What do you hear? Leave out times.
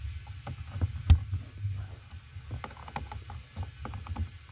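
Scattered sharp plastic clicks and knocks with rustling, as wiring connectors and harness are handled and pressed onto a Toyota Camry's A/C air-mix damper servo motor.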